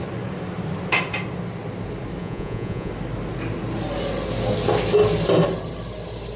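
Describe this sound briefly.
Slotted metal spoon knocking and scraping in a steel cooking pot of chicken.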